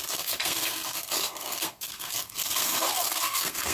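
Thin plastic wrapping crinkling and rustling in irregular crackles as it is handled and pulled open around a pair of glasses.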